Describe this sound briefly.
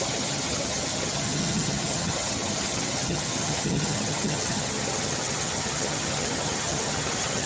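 Small creek cascade: water rushing steadily over rock ledges, an even hiss.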